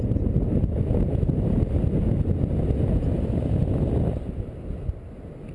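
Airflow buffeting the camera microphone of a paraglider in flight: a dense low rumble of wind that eases about four seconds in.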